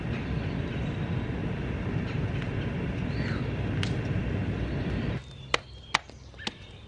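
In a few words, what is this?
engine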